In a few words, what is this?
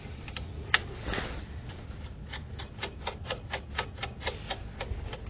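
chain adjuster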